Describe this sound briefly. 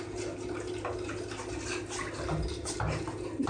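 Baby raccoons moving about in a bathtub with water.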